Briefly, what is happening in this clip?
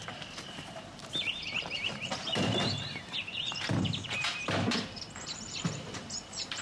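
Small birds chirping in quick runs, with several dull thuds and knocks among them.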